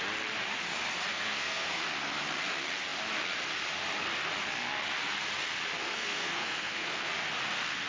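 Several motocross dirt bike engines revving on an indoor track, their pitch rising and falling as a steady, dense din that fills the arena building.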